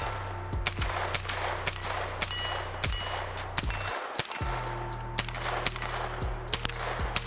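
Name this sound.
pistol gunfire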